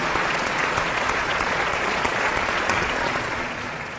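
Large crowd applauding, a dense steady clatter of many hands clapping that fades out over the last second.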